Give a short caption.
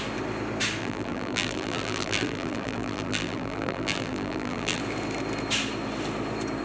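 Fishing boat's engine running with a steady drone.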